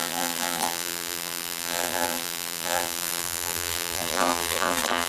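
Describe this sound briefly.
Pencil scratching along the edge of a steel combination square as lines are drawn on maple, in a few short strokes.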